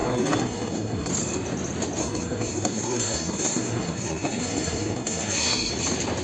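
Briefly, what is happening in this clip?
Diesel locomotive running light on a sharply curving line fitted with check rails: steady wheel-on-rail rolling noise.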